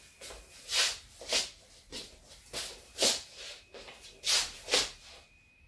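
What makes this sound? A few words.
toothbrush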